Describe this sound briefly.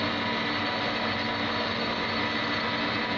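Warco 280 metal lathe running at a steady speed, its motor and gearing giving an even mechanical hum with a steady low tone.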